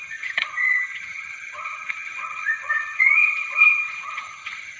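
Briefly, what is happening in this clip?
Whistled calls.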